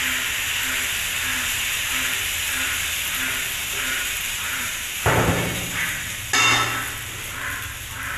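Pancake batter sizzling as it hits a hot, oiled non-stick frying pan: a steady hiss that starts suddenly and slowly eases. A few knocks of a metal ladle on cookware break in, the loudest about six and a half seconds in.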